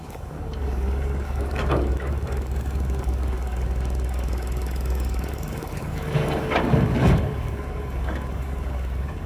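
Diesel engine of an excavator loading a dump truck, running steadily with a faint steady whine over it. There is a knock about one and a half seconds in and a louder cluster of clanks about six and a half to seven and a half seconds in.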